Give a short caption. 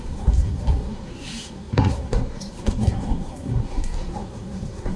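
Fingertips patting and pressing soft yeast dough balls flat on a countertop: irregular soft pats and taps.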